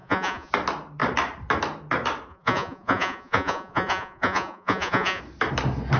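Table tennis ball struck by a rubber-covered paddle and bouncing on the table in a steady rally, a sharp click about two to three times a second.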